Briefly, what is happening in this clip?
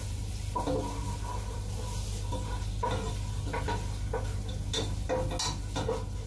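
Garlic and spring onion sautéing in hot oil in a pan, a steady sizzle, while a wooden spatula stirs and scrapes against the pan with irregular knocks and scrapes.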